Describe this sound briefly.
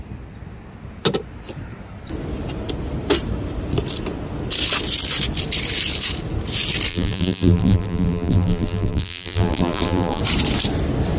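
Handling noise.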